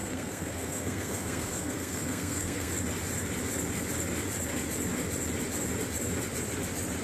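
Machinery running steadily: a continuous rattling rumble with a constant high whine over it.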